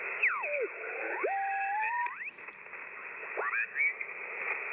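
HF amateur radio transceiver's speaker giving band hiss in a narrow voice-width band, with whistling tones that sweep down and up in pitch as the tuning knob is turned across signals. A long whistle falls and then climbs in the first couple of seconds, and shorter sweeps come near the end.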